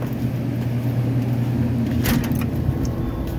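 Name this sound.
machine hum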